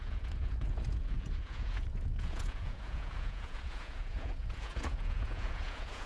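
Wind buffeting a helmet-mounted GoPro Hero4's microphone as a downhill mountain bike descends fast, over the crunch of tyres on loose pumice dirt and scattered sharp clatters of the bike over bumps.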